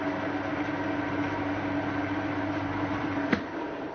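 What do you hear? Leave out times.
Small Chinese bench metal lathe running steadily under power feed, its leadscrew turning and driving the carriage along to spread freshly applied Loctite 767 anti-seize over the screw.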